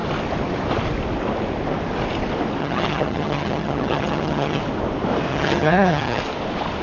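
Shallow surf washing and foaming over a rocky reef flat close around the microphone, with wind buffeting the mic. A short vocal exclamation about five and a half seconds in.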